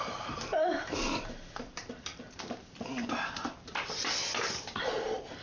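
Two people's heavy, hissing breaths and short vocal sounds, reacting to the mouth-burn of an extremely hot chili-coated peanut; a longer hissing breath comes about three and a half seconds in.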